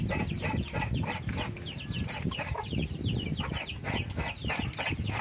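Chickens clucking, a rapid run of short falling calls.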